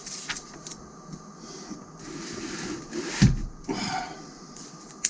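A page of a thick glossy magazine being turned by hand: paper rustling and swishing, with a dull thump about three seconds in as the page and magazine are handled.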